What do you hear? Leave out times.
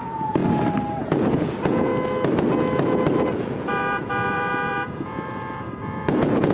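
Consumer fireworks finale: loud, dense bangs and crackle from aerial shells and cakes.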